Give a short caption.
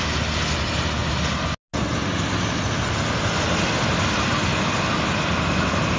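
Self-propelled corn harvester running steadily in the field, its engine and harvesting machinery making a continuous loud drone.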